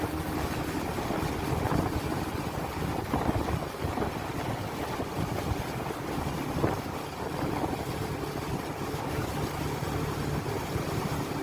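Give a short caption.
Vehicle engine running steadily at cruising speed, with constant road and wind noise from the moving vehicle.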